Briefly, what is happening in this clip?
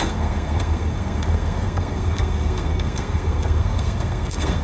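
A few sharp, isolated clicks of hands handling cables and connectors inside an opened HP Color LaserJet Pro M181fw printer.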